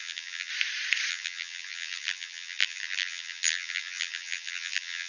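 Small songbirds (sparrows and juncos) foraging on seed-strewn gravel: scattered sharp clicks of pecking at seeds and grit, and one short, high chip call nearly three and a half seconds in, over a steady hiss.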